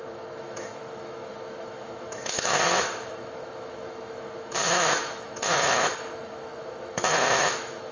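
MIG welder laying short tack welds on steel: four bursts of arc crackle about half a second each, starting about two and a half seconds in, after a brief faint one about half a second in.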